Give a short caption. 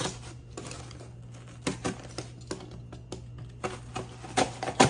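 Utility knife cutting through corrugated cardboard.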